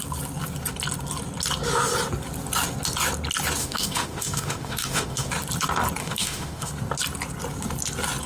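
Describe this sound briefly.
Close-miked chewing and crunching of fried chicken.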